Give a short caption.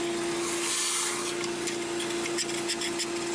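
Shop vacuum running steadily with a constant motor hum, its hose nozzle sucking dirt and debris out of an engine bay, with a few light clicks and rattles.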